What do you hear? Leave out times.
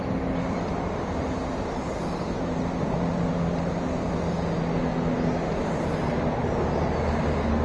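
Steady rumble of distant road traffic.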